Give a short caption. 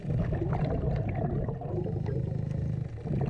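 Underwater sound at a hose-fed diver's mask: breathing through the regulator.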